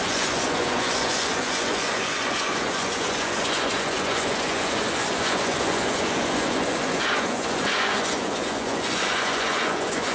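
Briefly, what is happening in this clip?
Freight train's boxcars rolling past close by, their steel wheels clicking over the rail joints in a steady, continuous clatter.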